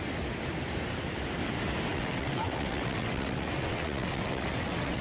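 Waterfall, its water rushing steadily.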